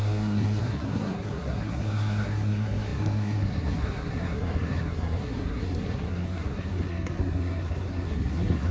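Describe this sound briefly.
A boat engine droning steadily, its pitch shifting a little in steps.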